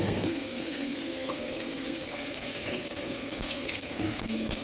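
Mustard seeds and urad dal in hot oil in an iron kadai: a steady sizzle, with the seeds starting to pop about halfway through and sharper separate pops near the end, the sign that the oil is hot enough for the tempering.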